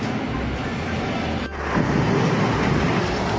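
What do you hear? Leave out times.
Low, steady engine and road noise of a moving bus.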